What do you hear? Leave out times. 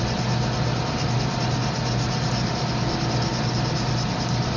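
Wax crayon rubbing on paper in quick back-and-forth shading strokes, a faint rhythmic scratching, over a steady low hum and hiss.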